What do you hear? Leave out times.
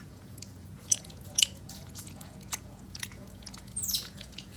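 A white-faced capuchin monkey licking and gnawing a hard lollipop: irregular wet mouth clicks and smacks.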